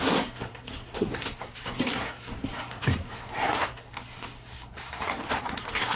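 Small plastic bags of diamond painting drills being handled and gathered up, crinkling, with scattered light clicks and taps.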